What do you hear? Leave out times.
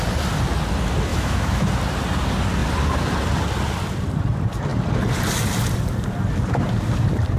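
Wind buffeting the microphone, a constant low rumble over water sloshing around a moving gondola.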